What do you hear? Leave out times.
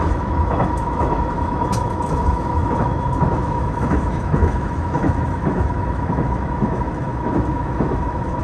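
Running noise heard from inside a diesel railcar travelling at speed: a steady rumble with a constant whine and wheels clicking over rail joints.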